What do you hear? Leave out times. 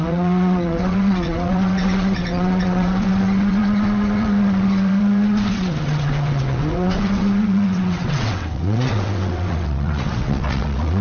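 Volvo 245 folkrace car's engine heard from inside the cabin. It revs up and down again and again through the corners.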